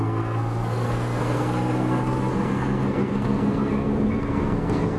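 Steady engine and road drone heard from inside a car's cabin at highway speed, a continuous low hum with a few steady tones that shift slowly in pitch.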